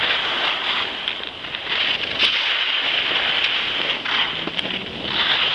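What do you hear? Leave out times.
Skis sliding over packed snow with wind rushing across the camera microphone: a steady hiss with small ripples.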